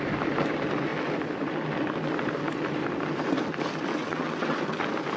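Fat bike rolling along a snow trail: a steady noise of wide tyres crunching over snow, with faint small ticks throughout.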